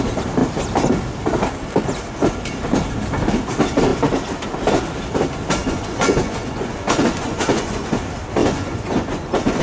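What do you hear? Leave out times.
Wheels of a moving Pakistan Railways express passenger coach clattering over rail joints and junction points, with a steady running rumble.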